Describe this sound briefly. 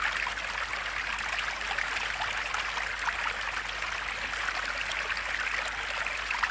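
Water falling and trickling steadily from the small pipe spouts of a homemade thermocol tabletop waterfall fountain, splashing down its tiers into the basin.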